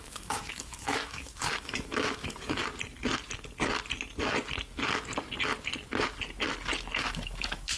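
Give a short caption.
Close-miked ASMR eating sounds: a person chewing food.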